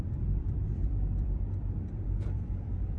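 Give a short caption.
Steady low rumble of a car's engine and tyres on the road while driving.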